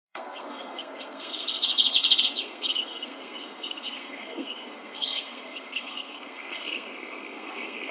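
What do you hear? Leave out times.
Lined seedeater singing.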